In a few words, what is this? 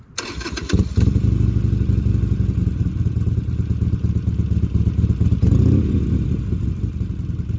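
motorcycle exhaust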